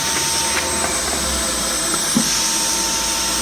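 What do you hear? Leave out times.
Dyson V10 cordless stick vacuum running at the floor, sucking up dust, with a steady high whine from its motor that rises each time it starts.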